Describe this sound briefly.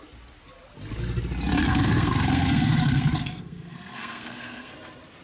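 A large crocodilian bellowing.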